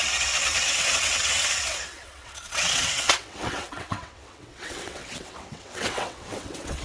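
Cordless drill spinning up and running for about two seconds, then a shorter burst about two and a half seconds in, followed by scattered light clicks and knocks.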